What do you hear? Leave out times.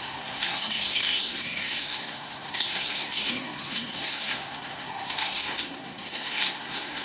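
Backpack two-stroke brush cutter running under load while cutting weeds and brush. The engine pitch rises and falls with the throttle, and stems and debris crackle and tick against the cutting head.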